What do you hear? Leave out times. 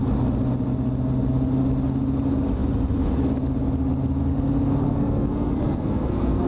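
Turbocharged GM LS1 5.7-litre V8 of an AC Cobra-style roadster running at a steady cruise, its pitch drifting gently up and down with small changes in speed. It is heard from inside the open cockpit over a continuous low rumble.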